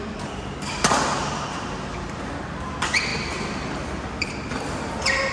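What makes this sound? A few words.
badminton racket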